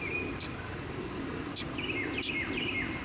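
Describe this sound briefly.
Tree swallow twittering: about five short bursts of three or four quick chirps with falling slurs, with a few sharp ticks between them over a faint low background hum.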